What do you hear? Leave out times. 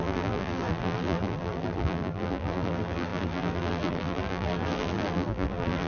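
Wind buffeting the microphone of a moving motorcycle, with motorcycle engines running underneath at a steady level.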